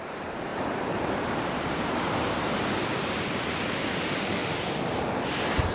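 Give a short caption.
Surf breaking and washing on a shingle beach.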